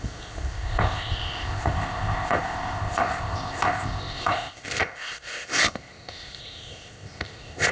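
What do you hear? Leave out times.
Meat cleaver slicing onion on a wooden cutting board.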